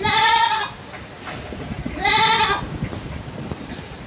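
Two short, wavering animal calls about two seconds apart, each lasting about half a second.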